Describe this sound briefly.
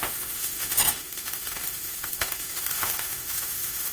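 Ribeye steak sizzling in hot fat in a Lodge cast-iron skillet, a steady high hiss. A few sharp clicks and scrapes of a metal spoon and chopsticks against the pan come as the steak is basted and turned.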